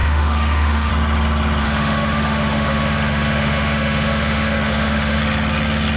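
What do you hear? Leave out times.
Bobcat S175 skid-steer loader's diesel engine running steadily as the machine drives about.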